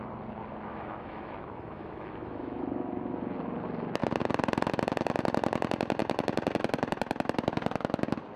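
Attack helicopter's turret cannon firing one long burst of about four seconds, a fast even stream of shots at roughly a dozen a second, over the steady beat and whine of the helicopter's rotor and turbines. The gun is the AH-1Z's three-barrel 20 mm M197 cannon.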